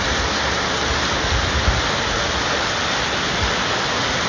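Heavy rain falling as a steady hiss, with water running across a flooded street.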